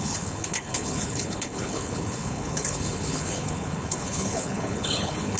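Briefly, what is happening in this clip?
Steady background noise of a busy street-food stall, with a few sharp clinks of steel utensils and bowls on the griddle counter.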